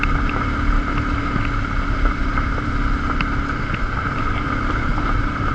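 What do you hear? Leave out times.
BMW R1150GS Adventure's boxer-twin engine running steadily while the bike rides over gravel, under a low rumble of wind and road noise on the camera microphone, with scattered small ticks.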